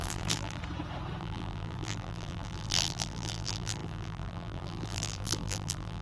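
A bundle of naira banknotes being waved and flicked in the hand: scattered short crisp rustles of paper notes, over a steady low hum.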